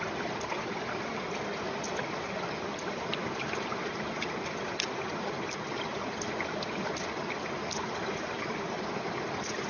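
A steady rush of running water, with scattered small wet clicks as pearls are picked out of the soft flesh of an opened freshwater mussel.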